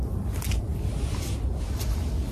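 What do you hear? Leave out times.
Light scratches and rustles of a cat batting and rolling on concrete at a wand toy, as short scattered clicks over a steady low wind rumble on the microphone.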